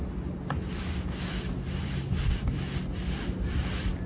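Paint roller pushed back and forth over a sheet of plywood, giving a soft rubbing swish with each stroke, about three a second. One low thump about two and a half seconds in.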